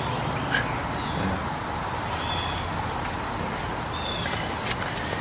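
Insects, crickets, making a steady high trill, with short chirps repeating evenly underneath. A single sharp click comes near the end.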